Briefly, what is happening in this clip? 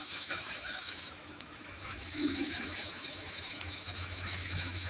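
Hand scrubbing on the glass panel of a commercial oven door.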